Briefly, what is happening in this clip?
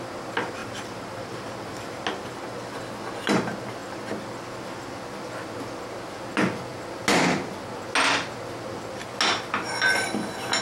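A hammer tapping a hardwood block against a steel table-saw top: about a dozen sharp, irregular knocks.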